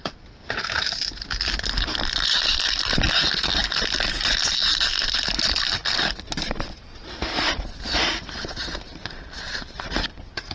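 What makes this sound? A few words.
booster pack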